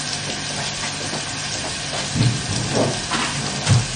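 Food frying in a pan with a steady sizzling hiss. A few dull knocks come in the second half as a shrink-wrapped drinks pack is handled and put away.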